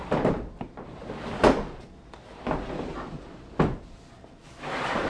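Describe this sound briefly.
Things being handled and moved about in a truck bed: several separate hard clunks and knocks.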